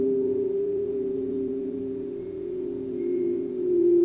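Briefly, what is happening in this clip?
Quartz crystal singing bowls ringing as several overlapping sustained tones.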